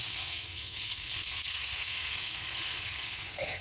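Dosa batter sizzling steadily on a hot griddle as the back of a ladle spreads it out in circles, with one brief knock near the end.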